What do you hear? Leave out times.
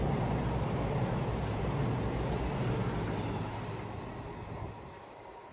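A CrossCountry Voyager diesel multiple unit passing close at speed.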